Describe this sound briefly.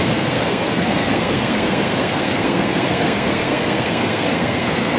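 Shallow rocky river rapids rushing steadily, a dense, even hiss of white water over stones.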